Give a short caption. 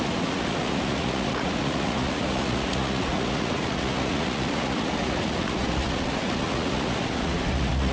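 Water rushing over a river weir: a steady, even roar of white water.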